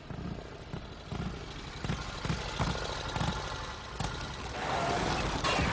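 A motor engine running with uneven low pulses and several sharp knocks. A steady tone begins right at the end.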